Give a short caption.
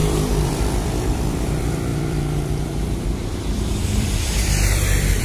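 Road traffic passing: motorcycles and cars going by with a steady low engine drone.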